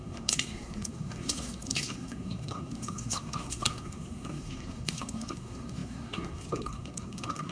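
Water from a lab sink faucet splashing and dripping as a paper coffee filter is wetted under the stream: irregular faint splashes, most of them in the first half, over a steady low hum.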